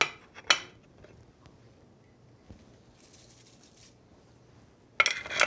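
Two light metal clinks of a spoon against a stainless steel pot about half a second apart, then a few seconds of near quiet, and near the end a louder clatter of kitchen utensils and cookware being handled.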